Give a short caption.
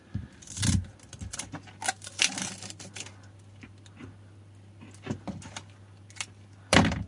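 Irregular clicks, taps and crinkles of hands working on a lithium-ion battery pack, peeling sticky tape and wrapping off the cell block, with a few louder knocks scattered through.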